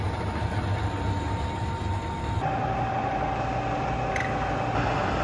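Vertical metal-cutting bandsaw running as a metal plate is fed into the blade, with a steady whine. About two and a half seconds in it gives way to a vertical milling machine's end mill cutting a metal part, with a slightly lower steady whine.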